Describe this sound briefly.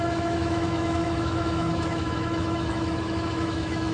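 IMT 533 tractor's three-cylinder diesel running steadily under load, driving a PTO flail mulcher that is chopping grass. A steady whine holds over the engine and rotor noise throughout.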